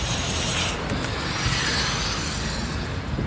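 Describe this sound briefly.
Steady road and traffic noise while riding along a city street, with low wind rumble on the microphone.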